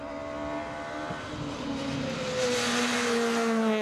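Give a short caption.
Peugeot 208 rally car's engine at high revs, its note climbing and dropping repeatedly through gear changes and lifts as it drives flat out.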